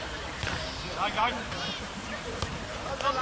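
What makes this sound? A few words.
football kick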